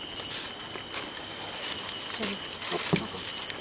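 Steady, high-pitched chorus of insects, with a few faint clicks about three seconds in.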